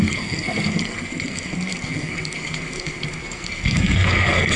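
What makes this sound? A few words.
scuba regulator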